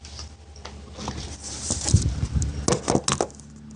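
Rustling with several sharp knocks and clicks about two to three and a half seconds in, over a faint low hum.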